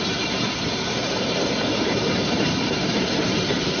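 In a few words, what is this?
steam locomotive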